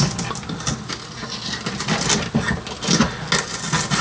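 Small knife cutting red onion on a miniature wooden cutting board: irregular light taps and clicks as pieces are cut and gathered.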